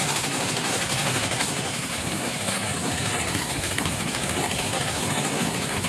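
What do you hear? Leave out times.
Band sawmill running, a steady low mechanical drone under a harsh rasping noise as the band blade saws teak.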